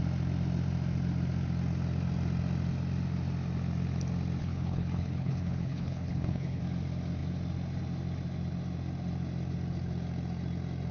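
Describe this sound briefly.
Powertrac Euro 45 Plus tractor's three-cylinder diesel engine running steadily under load while driving a rotary tiller, slowly growing fainter.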